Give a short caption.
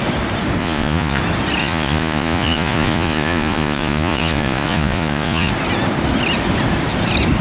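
Surf washing on a sand beach, with many short, high seabird calls scattered throughout.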